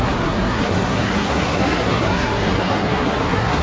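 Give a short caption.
Steady rushing of a mountain stream, a continuous even hiss of flowing water.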